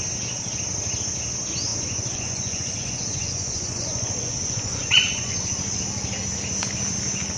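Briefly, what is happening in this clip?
Steady high-pitched insect chorus, with a few brief bird chirps scattered through it.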